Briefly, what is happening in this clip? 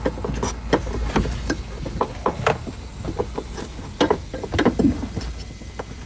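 Irregular plastic clicks and scrapes as an oil filter cartridge in its screw-on cap is pushed into the filter housing and threaded in by hand.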